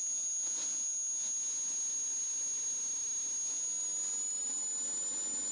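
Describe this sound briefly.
Small jet turbine engine running, a loud steady rush with a high whine.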